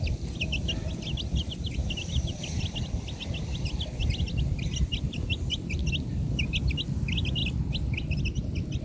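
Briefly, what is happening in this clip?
Birds chirping in quick, continuous short high calls, over a steady low rumble.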